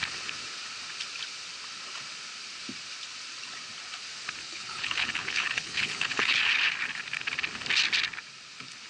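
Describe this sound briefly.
Kayak paddle strokes in shallow floodwater.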